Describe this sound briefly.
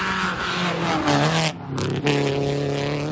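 Race car's engine revving hard as the car approaches on a gravel road and passes close by, its pitch falling as it goes past.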